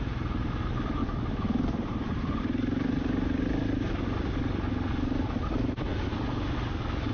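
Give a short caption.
A Husqvarna FE 501's single-cylinder four-stroke engine running under way on a dirt trail. Its pitch rises and falls with the throttle, with a few marked changes.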